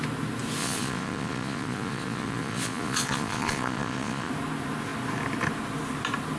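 Small sharp clicks and taps of a USB cable being handled and its plug pushed into a smartphone's port: one just after the start, a quick cluster about three seconds in, and one near the end, over a steady low hum.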